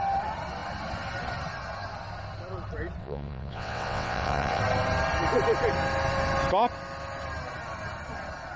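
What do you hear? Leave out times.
Land Rover Discovery turbo-diesel engine working under load over rocks, its revs rising and falling as it crawls, with tyres scrabbling on stone. Later, after a cut, voices call out briefly over the engine.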